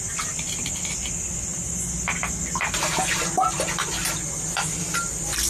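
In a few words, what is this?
pouring water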